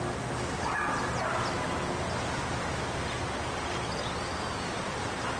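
A dog barks twice in quick succession, short and mid-pitched, a little over half a second in, over a steady background hiss.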